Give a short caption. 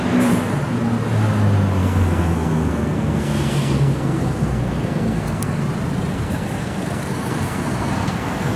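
Street traffic noise.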